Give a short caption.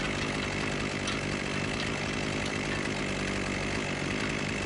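A small engine running steadily at a constant speed.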